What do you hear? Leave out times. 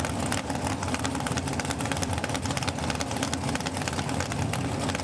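Pontiac Fiero drag car's race engine idling loudly and steadily, with a fast, rough pulse.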